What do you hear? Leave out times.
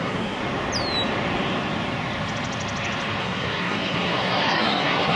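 Jet airliners' engines heard close to the runway.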